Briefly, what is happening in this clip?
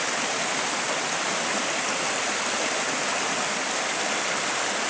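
Shallow rocky stream rushing over and between boulders.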